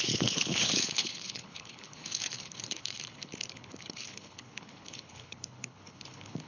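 Footsteps crunching on dry dirt and grit, loudest in the first second, then sparse crackles and clicks as the walker steps and shifts about.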